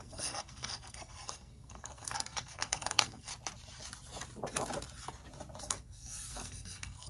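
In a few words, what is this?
book page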